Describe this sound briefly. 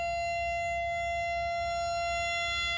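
Whelen WS-3000 outdoor warning siren: a brief rising-and-falling chirp.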